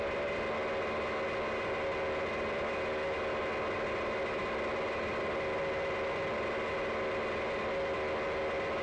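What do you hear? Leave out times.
K&B .91 two-stroke glow engine spinning a Byrojet ducted fan, running loud and steady at one speed through its tuned pipe.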